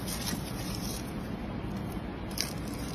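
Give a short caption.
A small blade cutting and scraping into a ball of layered tape wrapped in clear plastic film, with dense crackling and tearing as it slices through the layers.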